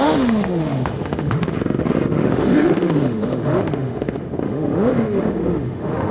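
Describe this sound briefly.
Sport motorcycle engines revved again and again, their pitch climbing and falling in quick sweeps.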